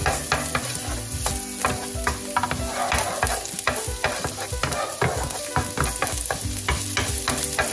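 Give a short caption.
Minced garlic sizzling in a little hot oil in a nonstick frying pan, stirred with a wooden spatula that knocks and scrapes against the pan in repeated irregular clicks.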